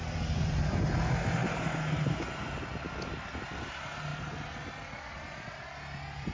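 Side-by-side UTV engine running as it drives across a lawn, louder as it passes close about one to two and a half seconds in, then easing off as it moves away.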